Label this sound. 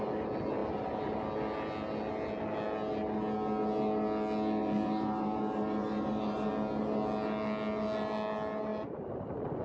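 ship horn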